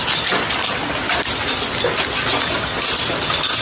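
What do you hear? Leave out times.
Small volcanic cinders (lapilli) from Etna falling and clicking on hard tiles.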